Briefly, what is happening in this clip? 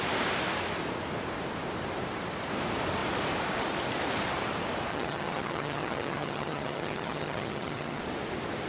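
Small waves washing onto a sandy beach.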